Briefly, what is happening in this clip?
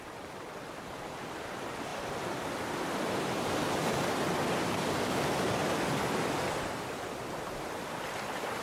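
Ocean waves.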